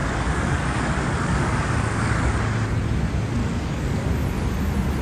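Street traffic: a car passes with tyre hiss that swells and fades about two and a half seconds in, over a steady low rumble of road noise.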